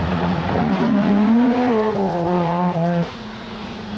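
Opel Manta rally car's engine under hard acceleration on a stage, the note climbing and falling with the throttle and gear changes, then dropping away shortly before the end.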